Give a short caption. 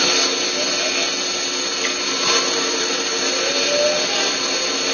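Metal lathe running.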